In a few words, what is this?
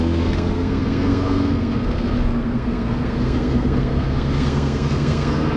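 car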